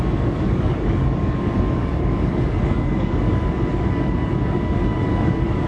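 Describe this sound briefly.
Airbus A320 cabin noise heard from a window seat by the wing during the descent to land: the steady roar of the turbofan engines and rushing air, with a thin steady whine running over it.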